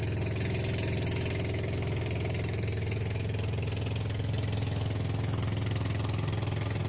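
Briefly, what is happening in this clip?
Inboard engine of a motorized outrigger boat (bangka) running steadily at cruising speed, a constant low hum, with an even hiss of wind and water over it.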